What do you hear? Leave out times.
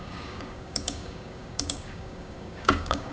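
Computer mouse clicking over and over at irregular intervals, faint sharp clicks as faces are shift-clicked into a selection one at a time.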